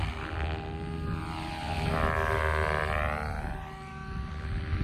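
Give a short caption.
SAB Goblin 700 electric RC helicopter flying 3D aerobatics: the rotor blades' whoosh and the brushless motor's whine swell and bend up and down in pitch as it swoops and flips, loudest in three passes.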